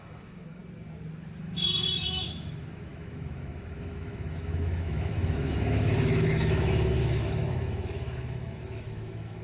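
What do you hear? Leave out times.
A motor vehicle passing by.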